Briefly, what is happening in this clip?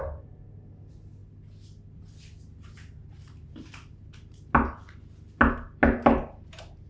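Knocking on a wooden door.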